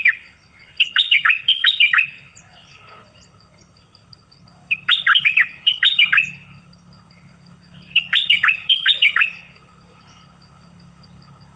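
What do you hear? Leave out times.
Caged bulbuls (นกดอกแตง) calling.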